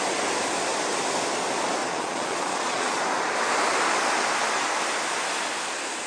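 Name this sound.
ocean surf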